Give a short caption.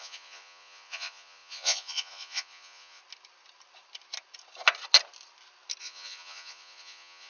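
Small scattered clicks and scrapes of a screwdriver working the little screws out of a power supply's sheet-metal case.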